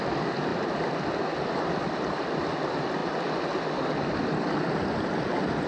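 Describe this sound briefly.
Shallow mountain creek rushing over a rocky riffle: a steady, even water noise.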